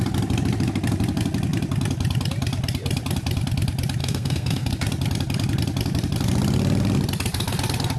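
V-twin cruiser motorcycle engine running at idle with a rapid, lumpy beat, revved up briefly about six and a half seconds in.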